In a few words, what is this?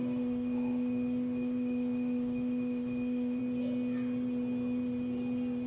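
woman's voice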